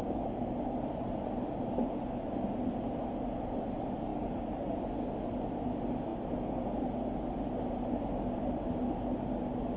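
Steady, low background noise of the show-jumping arena, an even hiss with a faint hum and no distinct events.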